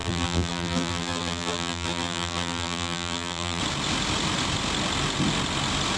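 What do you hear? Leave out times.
Fire truck engines idling in a steady drone, with voices faintly in the background.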